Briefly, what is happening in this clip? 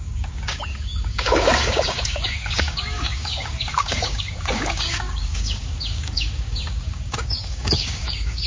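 Small birds chirping over and over above a low steady outdoor rumble.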